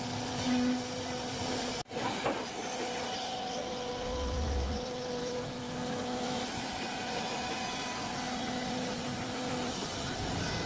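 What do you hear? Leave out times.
CNC wood router carving a wooden door panel: the spindle runs steadily with a held hum of several tones over the hiss of the cutter in the wood.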